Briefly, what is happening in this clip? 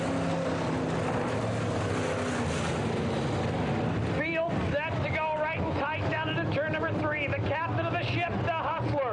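A field of dirt-track Modified race cars running hard, with many engines overlapping and their notes wavering up and down as the cars pass.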